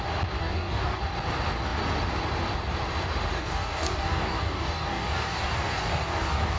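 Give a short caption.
Large jet airliner's engines running at high power, a steady low rumble that is resounding across the airfield.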